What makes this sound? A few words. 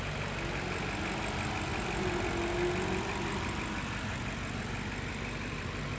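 car engine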